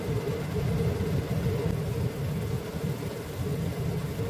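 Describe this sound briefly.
Steady low machine hum that runs on evenly, with no clear change.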